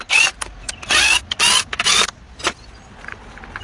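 Several short bursts of rattling and scraping in the first two seconds, then a scatter of light clicks: hand tools and metal parts at work on the inlet manifold bolts of a Rover KV6 V6 engine.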